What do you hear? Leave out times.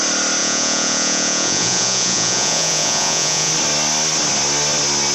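Motorized bicycle's small two-stroke kit engine revved over and over while standing, its pitch climbing and falling with each blip of the throttle, a high-pitched buzz that sounds like a dental drill. It runs cleanly with its carburetor jetting fixed.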